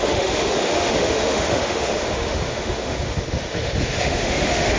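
Wind blowing across the microphone in a steady, gusty rumble, over the wash of small waves breaking on a shingle beach.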